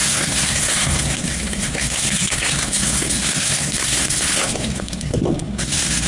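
Plastic bubble wrap being crinkled and pulled apart by hand as a small package is unwrapped: a dense, continuous crackling with a brief lull about four and a half seconds in.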